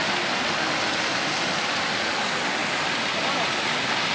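Muddy floodwater rushing in a fast, churning flow past an eroding earthen bank, a steady loud rush of water with no breaks.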